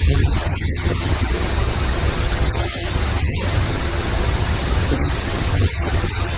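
Steady low electrical mains hum with a faint hiss over it, the background noise of the microphone and recording line. It holds at one level throughout, and no speech comes through it.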